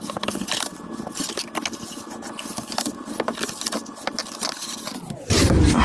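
Black cardstock being folded along its score lines and burnished with a plastic bone folder: faint, scattered rubs and crinkles of paper, getting louder with paper handling near the end.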